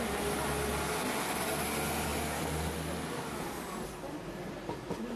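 London Overground Class 172 diesel multiple unit running past close by, its engines giving a steady low drone with a high hiss over it. The drone cuts off about three seconds in and the hiss fades a second later.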